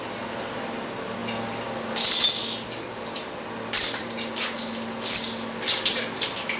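Metal bottle caps clinking on a concrete garage floor: one ringing tink about two seconds in, then a quick string of tinks and rattles from about halfway through, over a faint steady low hum.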